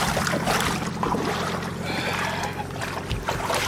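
Lake water sloshing and lapping around a Skeeter bass boat's hull as it floats off its trailer, over a vehicle engine idling steadily.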